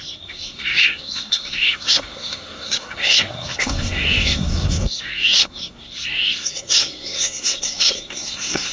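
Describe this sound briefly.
Recorded snipe calls.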